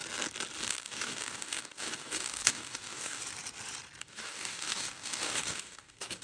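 Wrapping tissue paper rustling and crinkling as hands unfold it and fold it back, with one sharp crackle a little under three seconds in.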